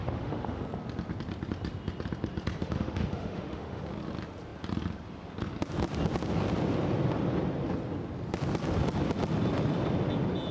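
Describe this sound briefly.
Fireworks display.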